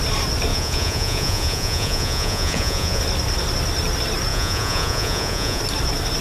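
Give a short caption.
A steady, high, pulsing insect trill from crickets.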